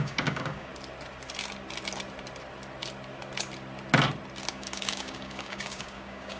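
Scissors snipping through a foil booster-pack wrapper, one sharp snip about four seconds in, followed by the crinkling of the foil wrapper as the pack is handled and opened. A smaller knock of cards being handled comes near the start, over a steady low hum.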